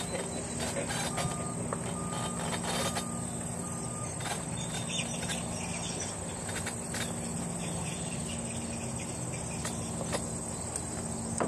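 Steady low drone of a distant engine, with a vehicle's reversing beeper sounding a few short beeps about a second in. A single sharp click near the end.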